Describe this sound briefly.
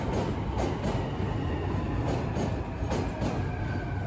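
Osaka Metro Midosuji Line train running into the station close by, its wheels clacking over rail joints in a long string of sharp clicks.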